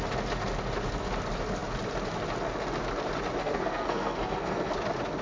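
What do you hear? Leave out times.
Automatic car wash heard from inside the car: the big wash brushes scrubbing over the windscreen and body, with water spray and the wash machinery running.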